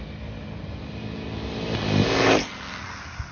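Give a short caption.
Arrma Talion XL RC car making a high-speed pass.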